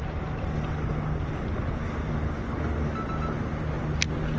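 Small outboard-powered motorboats running past at speed, a steady low engine drone, with wind buffeting the microphone and water washing against the jetty rocks. A single sharp click about four seconds in.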